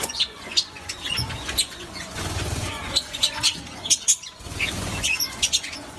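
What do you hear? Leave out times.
A flock of budgerigars chattering, with many short overlapping chirps and warbles throughout, and now and then the flutter of wings.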